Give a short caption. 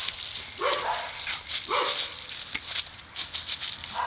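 Dogs play-fighting.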